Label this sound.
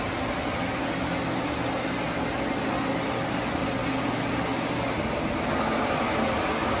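fan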